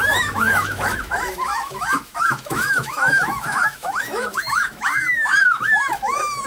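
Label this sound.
puppy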